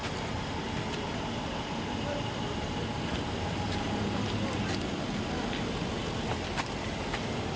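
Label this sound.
car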